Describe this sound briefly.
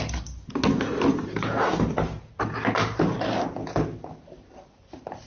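Things being handled on a desk: a scatter of light knocks, taps and clicks with rustling, as a notebook and box are picked up and moved and the phone is handled.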